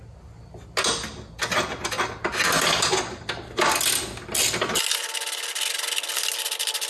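A few sharp metal clinks and knocks, then a ratchet wrench clicking rapidly and evenly for the last few seconds, running an M12 bolt with a 15 mm head into the tow-hitch bracket before it is torqued.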